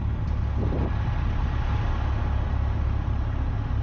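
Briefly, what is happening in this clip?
City bus engine running at the curb, a steady low rumble with a faint whine.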